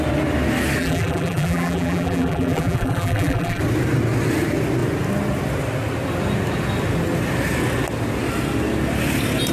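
Steady hum of street traffic, vehicles passing, with a few light sharp clicks.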